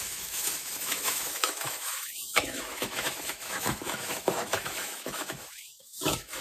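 Plastic bags crinkling and rustling as packs of clear lip gloss wand tubes are handled, a run of small crackles with short pauses.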